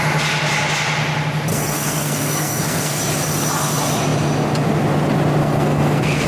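A steady low machine hum with a hiss over it; the hiss changes abruptly a few times.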